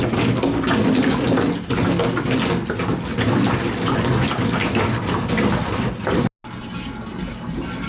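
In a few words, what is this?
pouring liquid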